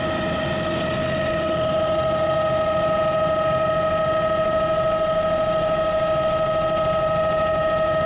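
Helicopter turbine and rotor running as the helicopter lifts off and climbs, heard from inside the cabin: a steady high whine over a dense low rotor rumble, getting slightly louder about one and a half seconds in.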